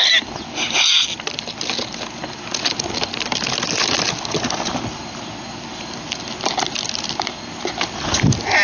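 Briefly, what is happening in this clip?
Small birds feeding: frequent light taps and pecks, with short squeaky chirps a few times.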